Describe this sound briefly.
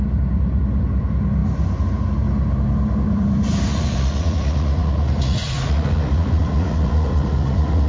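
Norfolk Southern diesel locomotives approaching and passing close by, their engines running with a steady low drone that grows louder.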